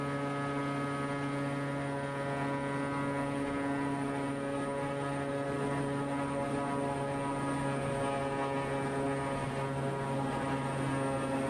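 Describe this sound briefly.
Shorts 360's Pratt & Whitney PT6A-65AR turboprop engines and propellers running, heard from the cockpit: a drone of several steady tones.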